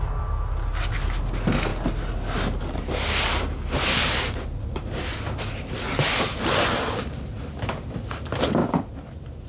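A cardboard box being handled: cardboard scraping and rustling in several bursts, with a few sharp knocks, the loudest near the end.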